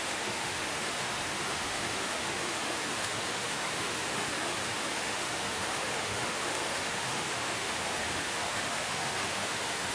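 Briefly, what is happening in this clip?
Heavy rain falling steadily, an even hiss of drops splashing on a surface.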